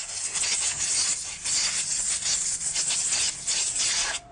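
Sandpaper rubbed back and forth over the rear drum-brake shoes of a Hero Splendor BS6: loud, uneven rasping strokes, roughening the hardened shoe lining that is causing brake noise. It cuts off suddenly near the end.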